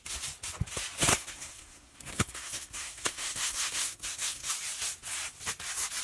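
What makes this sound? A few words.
hands in soil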